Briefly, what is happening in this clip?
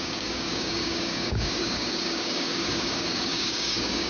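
Dryer vent cleaning equipment running steadily.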